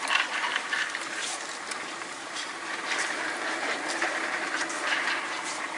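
Steady background noise of a large exhibition hall, with faint scattered clicks and taps.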